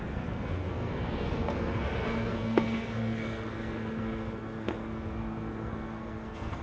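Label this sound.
engine hum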